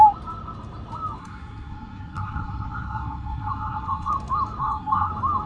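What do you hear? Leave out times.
Zebra dove (perkutut) singing: six loud, short trilled coos spaced through the stretch, with softer rising-and-falling notes chirped between them.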